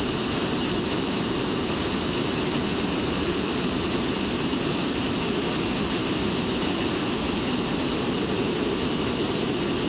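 Steady roar of jet engine and airstream heard inside the cockpit of a Blue Angels F/A-18 Hornet in flight, even and unchanging, deepest in the low range with a hiss above.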